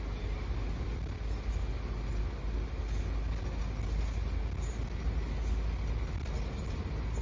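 A bus's diesel engine and tyres running steadily at road speed, heard from inside the cabin as a loud, even low rumble with road noise.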